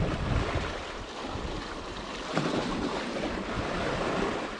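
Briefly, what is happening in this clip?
Sea water surging and washing over shore rocks in a running tide.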